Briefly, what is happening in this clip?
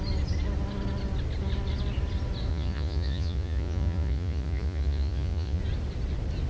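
Outdoor ambience.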